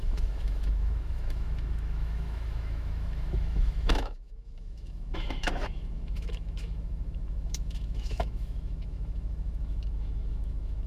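Steady low hum of a car idling, heard inside the cabin, with a loud thud about four seconds in as the passenger door is shut, and a few small clicks after it.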